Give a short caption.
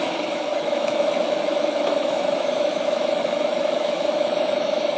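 DC Avanti sports car's engine running in city street traffic.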